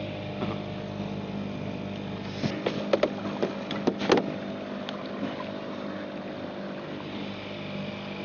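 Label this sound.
motorboat engine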